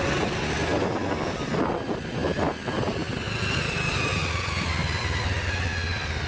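Kawasaki Rouser motorcycle's single-cylinder engine running while the bike rides slowly along a street, its pitch easing down in the second half.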